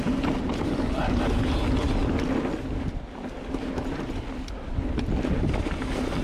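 Mountain bike riding down a rough dirt trail: wind buffeting the microphone over tyre noise, with scattered sharp knocks and rattles from the bike over the bumps.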